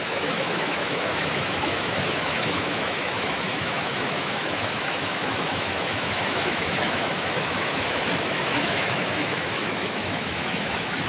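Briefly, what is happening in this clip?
River in flood, swollen by torrential rain, its fast water rushing past the bank with a steady, even noise.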